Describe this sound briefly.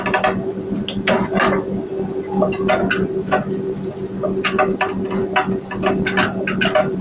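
Irregular clicks and taps of hands handling the rubber hose and fittings on the head of a suction machine's diaphragm vacuum pump, over a faint steady hum.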